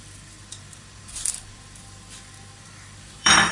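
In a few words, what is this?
spoon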